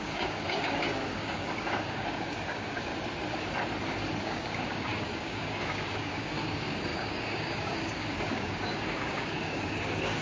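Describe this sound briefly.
Diesel engines of Caterpillar hydraulic excavators and dump trucks running steadily. Occasional sharp clanks and knocks come as the excavator buckets load soil into the trucks' steel beds.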